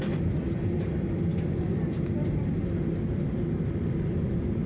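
Steady cabin drone of a Boeing 737-800 taxiing with its CFM56-7B engines at idle: an even low rumble with a held hum. A few faint clicks sound above it.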